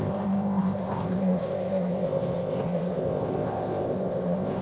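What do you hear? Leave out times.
Judd V10 of an F1x3 three-seater Formula 1 car.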